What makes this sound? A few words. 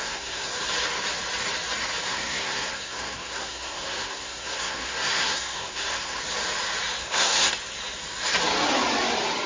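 torch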